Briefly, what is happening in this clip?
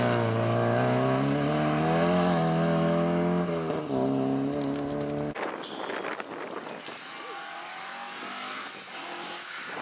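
Historic rally cars taking a corner one after another under hard acceleration, each engine note climbing as it pulls through the gear.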